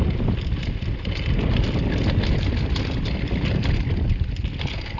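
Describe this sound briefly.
Wind buffeting the microphone and mountain bike tyres rolling over a dirt and leaf-covered trail, with frequent short clicks and rattles from the bike over bumps.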